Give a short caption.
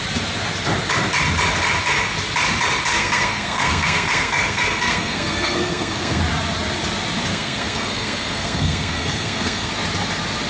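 Automatic triangle nylon tea bag packing machine running, with a steady mechanical din and a faint high whine.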